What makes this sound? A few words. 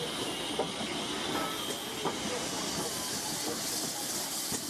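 steam locomotive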